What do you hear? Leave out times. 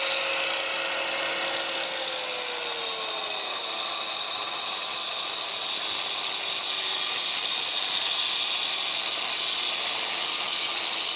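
Handheld power tool cutting a grout line into the cement mud of a faux rock panel.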